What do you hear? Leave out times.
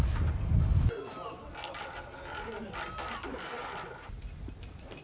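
Indistinct voices mixed with scattered clicks and knocks.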